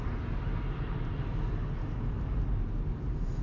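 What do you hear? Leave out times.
Steady road and engine rumble from a 2024 Audi A3 Sportback 1.5 TFSI, a four-cylinder turbo petrol, cruising on the motorway.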